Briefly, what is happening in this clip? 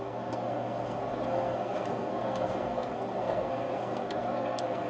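Presto Pizzazz rotating pizza oven running: a steady motor hum as its tray turns, with faint scattered ticks.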